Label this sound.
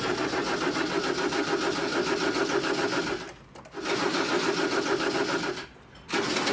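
car starter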